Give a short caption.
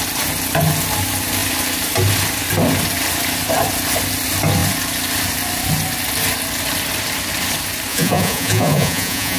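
Sausage pieces with onion and chilli sizzling in a nonstick wok, with the knocks and scrapes of a slotted spatula stirring them.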